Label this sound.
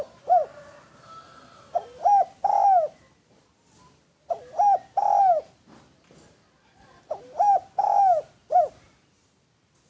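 dove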